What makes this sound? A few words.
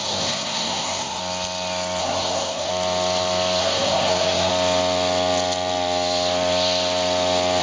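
brush cutter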